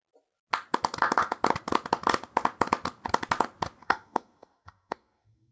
This is a short section of a very small group of people clapping, either to suggest a very small group being polite, or an awkward and uncomfortably small reaction from a larger crowd. Recorded on Blue Snowball for The Super Legit Podcast, from layering a variety of self-recorded small bursts of slow applause.